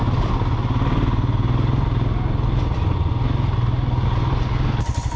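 Motorcycle engine running steadily while being ridden, heard from the rider's seat. About four and a half seconds in, the sound changes abruptly to a choppier engine pulse with more hiss.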